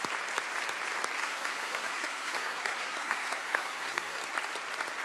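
Large audience giving a standing ovation, many hands clapping steadily in a big, echoing hall.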